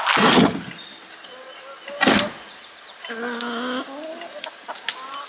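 Two footsteps crunching on gravel, then hens clucking and calling.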